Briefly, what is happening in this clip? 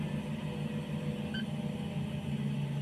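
Large rotating steel drum and its drive running with a steady low hum that swells and eases a little.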